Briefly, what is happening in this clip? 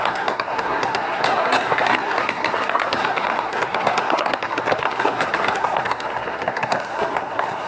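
Garden-scale model train rolling along its track, heard close up from one of its own cars: a steady rattling rolling noise with many small clicks.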